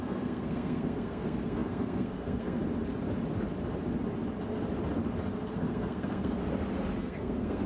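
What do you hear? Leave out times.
A UTDC CLRV streetcar heard from inside the car while running along the track: a steady low rumble of wheels and running gear.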